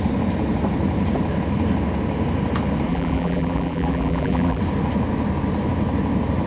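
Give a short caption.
Inside a NABI 40-SFW transit bus at the rear: the steady low drone of its Cummins ISL9 diesel and ZF Ecolife automatic transmission.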